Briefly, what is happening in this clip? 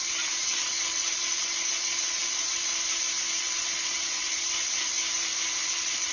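Handheld power drill spinning a foam polishing pad over three carom billiard balls in a felt-lined bucket, a ball-cleaning machine at work.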